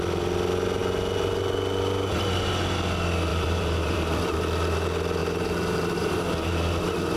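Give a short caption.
BMW K1100LT motorcycle's inline four-cylinder engine running on the move. Its pitch rises and falls several times as the revs change.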